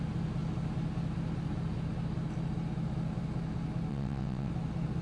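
A steady low hum of an idling engine, unbroken and without any sharp sounds.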